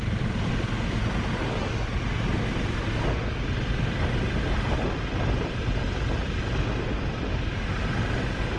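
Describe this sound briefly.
Honda CRF motorcycle running steadily while being ridden, with a constant low rush of wind over the microphone.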